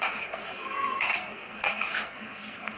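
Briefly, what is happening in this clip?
Steel spoon scraping and clinking against a steel bowl as chopped onion is tipped into a kadhai of hot oil: several sharp clinks, with a faint sizzle of the oil underneath.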